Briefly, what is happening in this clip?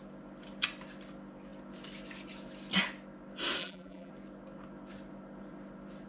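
A metal spoon clinking a few sharp times against a china bowl and plate, with a short scrape, as crêpes are layered and spread with mayonnaise. A steady low hum runs underneath.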